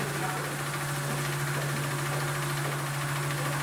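Electric polishing lathe running with a steady low hum as a cloisonné enamel vessel spins against a hand-held polishing stone under running water, with a continuous hiss over the hum.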